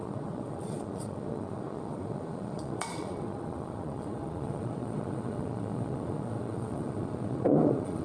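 A metal spoon scooping skyr yogurt into a ceramic bowl. The spoon clinks sharply against the bowl once about three seconds in, leaving a short ring, and a louder, duller knock follows near the end, over a steady low hiss.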